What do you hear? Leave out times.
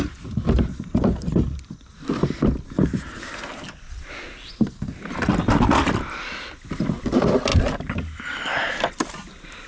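Water splashing and sloshing.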